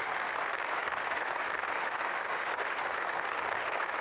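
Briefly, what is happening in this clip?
A crowd of people applauding, steady and sustained clapping.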